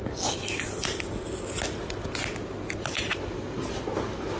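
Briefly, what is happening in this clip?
Clear sticky tape being picked and peeled off a cardboard box, scratchy peeling with several sharp clicks.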